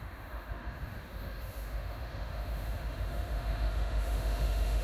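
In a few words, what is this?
freight train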